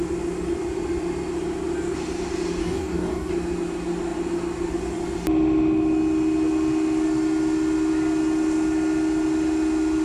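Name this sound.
compressed air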